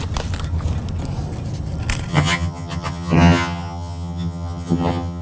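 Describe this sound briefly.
Shipping packaging being pulled off a new bicycle by hand.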